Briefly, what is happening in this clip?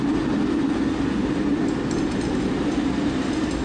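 ČKD Tatra tram running past on street track: a steady rumble of wheels on rails and running gear.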